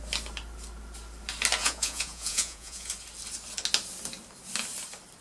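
A4 paper rustling and crinkling as fingers fold it and press the creases flat, in a string of short crisp crackles. They cluster about one and a half to three seconds in, with more sharp ones around four and five seconds.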